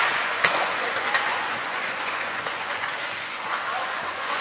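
Ice hockey skate blades scraping and carving the ice as a steady hiss, with a few sharp knocks in the first second and a half.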